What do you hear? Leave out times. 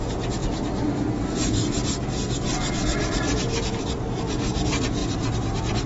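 Felt-tip pen rubbing back and forth on paper as a small area is coloured in, a faint scratchy rasp coming in runs of quick strokes with short pauses between.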